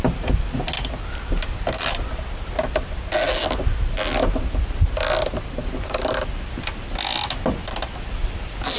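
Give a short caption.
Hand ratchet with a T40 Torx bit backing out a body-panel bolt.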